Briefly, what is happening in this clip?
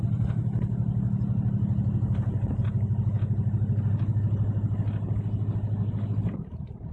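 1976 Chevrolet Impala's engine heard from inside the cabin while driving.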